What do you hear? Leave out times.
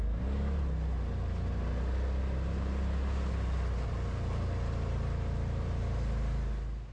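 Engine running steadily.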